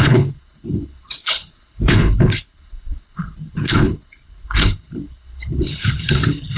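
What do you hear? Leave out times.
Handling noise from a CamRock TC-63 camera tripod: a string of irregular plastic clicks and knocks as its head and legs are worked by hand.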